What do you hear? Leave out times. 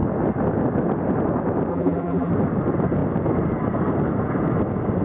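John Deere 8800 self-propelled forage harvester running steadily under load, picking up and chopping a grass swath and blowing it into a tractor-drawn trailer alongside.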